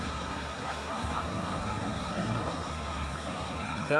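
A 4x4 jeep's engine running steadily at low revs, a low even hum, with faint voices over it.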